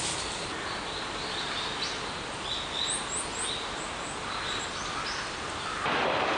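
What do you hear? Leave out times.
Forest ambience.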